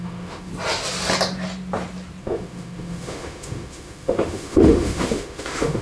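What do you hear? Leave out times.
Sneakered footsteps and clothing rustle on a laminate floor as a person walks off.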